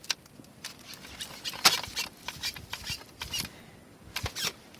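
Irregular crunching and scraping in snow, with a sharp crunch about two seconds in and a quick run of crunches near the end.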